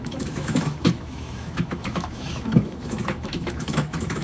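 Scattered light clicks and taps, a few a second and unevenly spaced, with a couple of louder knocks, over a steady low hum.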